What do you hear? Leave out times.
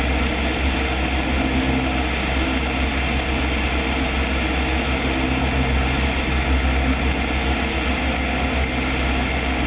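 Piper Cub light airplane's engine and propeller droning steadily in cruise, with wind rushing over the outside-mounted microphone.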